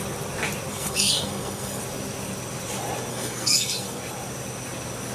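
A bird chirping twice: short high calls falling in pitch, about two and a half seconds apart.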